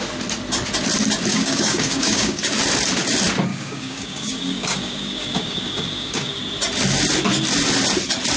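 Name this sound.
sewing machine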